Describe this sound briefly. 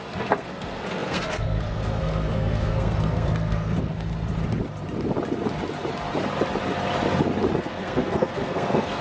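Four-wheel-drive vehicle's engine pulling hard up a steep road.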